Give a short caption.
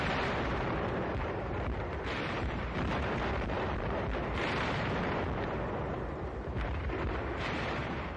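Battle sounds from an old newsreel soundtrack.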